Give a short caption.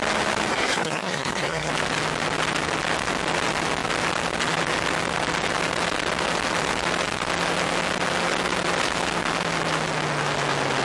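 Onboard sound of an open-cockpit turbocharged track car at speed: heavy wind rush over the cockpit with a steady engine note underneath.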